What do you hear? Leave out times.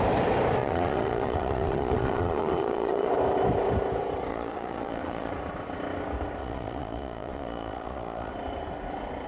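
Rebuilt Merchant Navy class steam locomotive 35028 Clan Line running through at speed with its train.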